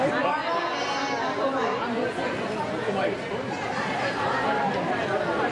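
Chatter of many guests talking at once in a large hall, several voices overlapping with no one voice standing out.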